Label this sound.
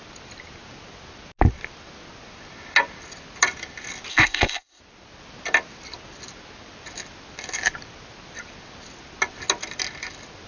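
underwater clicks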